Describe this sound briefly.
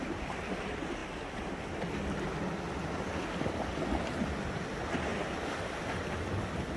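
Sea waves washing and breaking on the shore, a steady rushing surf that swells and eases, with wind noise on the microphone.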